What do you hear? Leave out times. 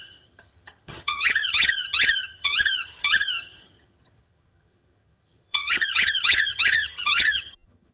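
Squeaky ball toy squeezed in a boxer dog's jaws.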